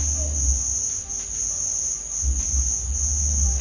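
A steady high-pitched trill throughout, under a low rumble that drops away about a second in and comes back about two and a half seconds in.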